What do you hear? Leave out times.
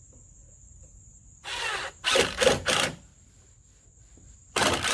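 Ryobi cordless drill driving screws into wooden floor framing. It runs in a few short spurts.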